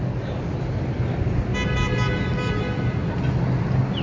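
Steady low hum of city street traffic. A vehicle horn sounds once, about two seconds in, and holds a steady note for just over a second.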